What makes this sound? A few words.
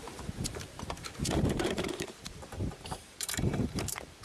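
car jack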